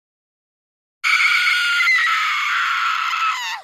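A woman's high-pitched scream, held for about two and a half seconds and trailing off downward at the end, after about a second of dead silence.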